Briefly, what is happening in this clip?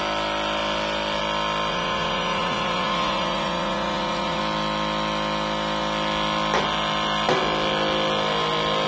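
A small DC motor running steadily and spinning the exhaust-fan motor coupled to it, giving a constant hum with many overtones.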